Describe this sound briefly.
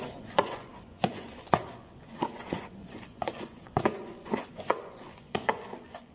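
Hand-mixing raw rice filling for warak enab (stuffed grape leaves) in a plastic tub.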